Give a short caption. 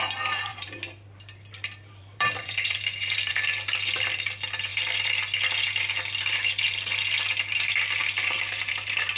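Sliced onions frying in hot oil in a non-stick pot, sizzling steadily, stirred with a metal ladle that gives occasional clicks and scrapes against the pot.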